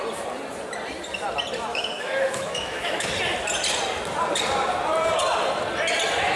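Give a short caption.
Indoor futsal game sound: the ball being kicked and bouncing on the wooden court, with voices calling out. It all echoes around the large arena hall.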